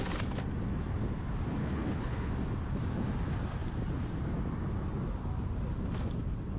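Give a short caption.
Wind buffeting the microphone of a camera on a moving bicycle, a steady low rumble.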